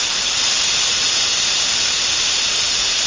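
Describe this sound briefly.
Compressed air hissing steadily out of a home-built airbrush compressor's air tank, slowly getting quieter as the tank pressure falls. The tank is being bled down so that the pressure switch will restart the compressor.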